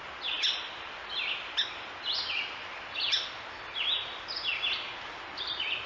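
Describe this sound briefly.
Small songbirds chirping in the woods.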